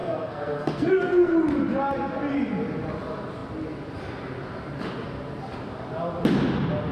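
Wrestlers grappling on a wrestling mat. About a second in, a man's voice calls out wordlessly with a falling pitch, and near the end a body lands on the mat with a single loud thud.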